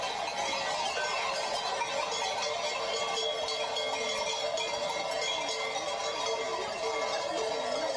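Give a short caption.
Many cowbells clanging together without pause as a herd of brown cattle walks past.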